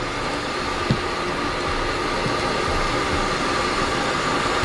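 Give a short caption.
Silicone spatula scraping thick soap paste off a stick blender's metal shaft and knocking against it and the steel pot rim, in scattered clusters of knocks and scrapes.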